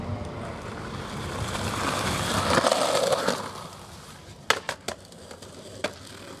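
Skateboard wheels rolling over rough ground, the rumble swelling as the board comes closer and then dropping away. After that come a few sharp clacks of the board against a concrete ledge, three close together and one a second later.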